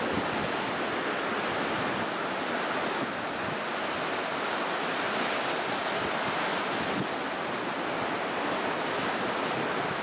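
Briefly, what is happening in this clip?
Sea waves breaking and washing over a rocky shore: a steady, continuous rush of surf with no single crash standing out.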